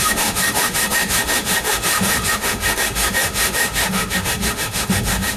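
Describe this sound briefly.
Coarse salt being scrubbed around a cast iron skillet with the green scouring pad of a sponge: a steady, gritty rasping of rapid back-and-forth strokes, broken by a few brief pauses.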